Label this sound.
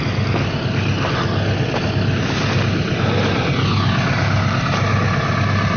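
footsteps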